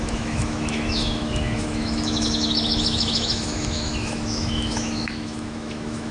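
A songbird sings a rapid trill of quickly repeated high notes through the middle, over steady outdoor background noise with a low hum. A couple of short sharp clicks stand out.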